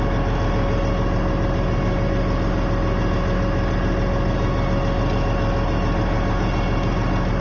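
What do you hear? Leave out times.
Semi truck's diesel engine idling steadily, a low, even hum that holds the same speed throughout.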